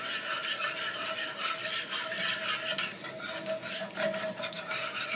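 A whisk scraping and rubbing round the bottom of a pan in quick repeated strokes, stirring milk into a flour-and-butter roux as sausage gravy thickens.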